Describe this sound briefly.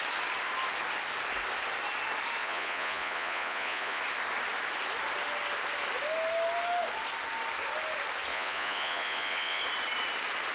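Audience applauding steadily, with a few short cheers heard over the clapping.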